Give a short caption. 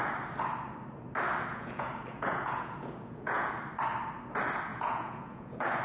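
A table tennis rally: the plastic ball clicks off a Donic table and the rubber paddles.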